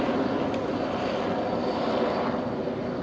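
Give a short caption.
Two-bladed light helicopter flying low overhead.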